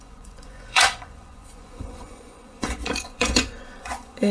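Art tools handled on a cluttered work table: one sharp click about a second in as something hard is set down, then a cluster of lighter knocks and clicks as a wide flat brush is picked up from among the tools. A short held hum of a voice starts just before the end.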